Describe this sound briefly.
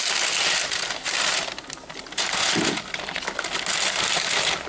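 Paper shopping bag rustling and crinkling as it is opened and boxes of contact lenses are packed into it.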